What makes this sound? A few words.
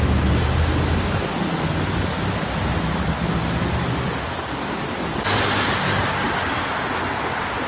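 road traffic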